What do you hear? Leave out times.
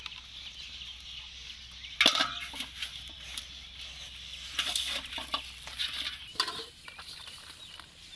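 Water sloshing and splashing as a person wades through shallow, weed-choked pond water.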